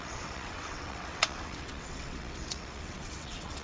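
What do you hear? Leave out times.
Outdoor ambience.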